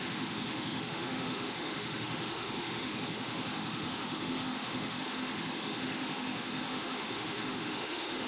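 Steady machine hum with a continuous even hiss and a low held tone, unchanging throughout.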